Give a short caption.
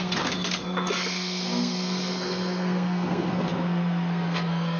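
Škoda 15TrM trolleybus heard from inside the cab while driving, with a steady electric hum over road and tyre noise.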